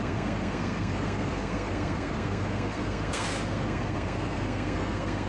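Steady, loud industrial machinery and rushing-air noise with a constant low hum, and a brief hiss about three and a half seconds in.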